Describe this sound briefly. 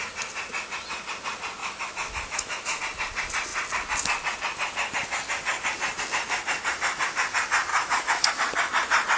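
Garden-scale model steam train running along the track toward the listener: a fast, even beat that grows steadily louder as it approaches.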